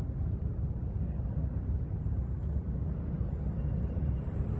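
Steady low rumble of city traffic outdoors, with no distinct events.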